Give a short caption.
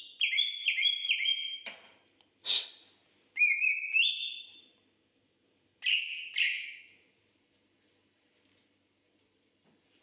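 Caged green leafbird (cucak ijo) singing in loud whistled phrases. A run of quick stepped notes comes first.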